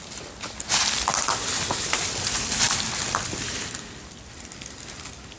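Dry brush and dead twigs crackling and snapping underfoot as someone pushes through them, with several sharp cracks in the first three seconds. It goes quieter after about four seconds.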